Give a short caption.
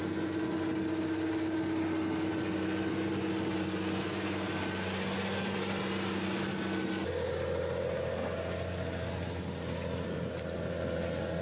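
John Deere 7720 tractor's six-cylinder diesel engine running steadily under load while pulling a plough, a low drone with a steady hum of tones. It is heard first from inside the cab.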